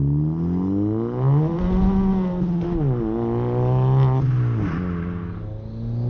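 VW Scirocco's big-turbo 1.4 TSI four-cylinder engine accelerating hard through the gears. The revs climb, drop sharply at a gear change about two and a half seconds in, climb again, drop at another change about four and a half seconds in, then hold fairly steady near the end.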